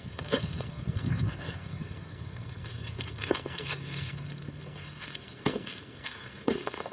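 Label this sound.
knocks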